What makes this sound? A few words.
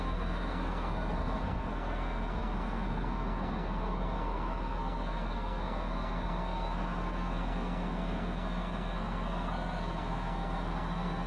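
wheel loader engine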